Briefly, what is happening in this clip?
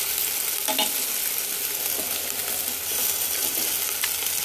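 Beef ribs sizzling on a grill over hot charcoal briquettes in a cast iron camp oven as barbecue sauce is brushed on: a steady crackling hiss. A few sharp knocks cut through it.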